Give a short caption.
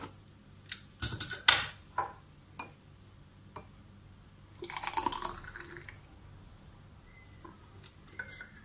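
Clicks and knocks of a plastic personal blender bottle being opened and handled on a countertop.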